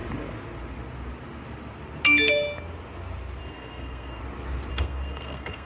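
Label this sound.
phone notification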